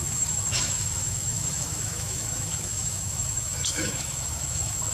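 Outdoor background sound: a steady low rumble and a thin, steady high-pitched whine, broken by two short clicks, the louder one about four seconds in.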